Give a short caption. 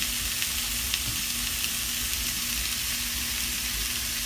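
Slices of leftover roast beef sizzling steadily as they sear in a hot frying pan.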